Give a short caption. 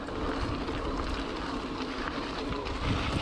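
Tongsheng TSDZ2 mid-drive e-bike motor whining steadily while riding, its pitch wavering slightly, over wind noise on the microphone.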